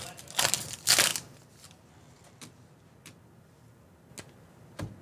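Foil wrapper of a Panini Select football card pack being torn open and crinkled during the first second or so, followed by a few soft ticks as the cards are handled.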